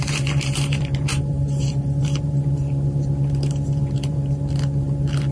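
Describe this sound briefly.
A block of BSN gym chalk (magnesium carbonate) being crushed and crumbled by hand, giving crisp, dry crunches.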